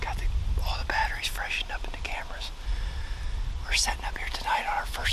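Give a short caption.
A man whispering.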